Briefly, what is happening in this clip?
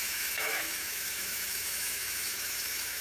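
Blackened catfish fillets sizzling steadily in a hot cast-iron skillet on a charcoal kettle grill.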